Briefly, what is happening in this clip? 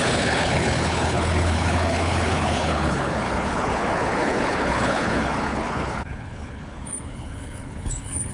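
Busy city street traffic with a bus passing close by.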